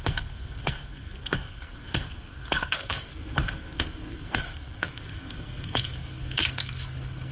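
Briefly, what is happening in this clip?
Firewood being chopped.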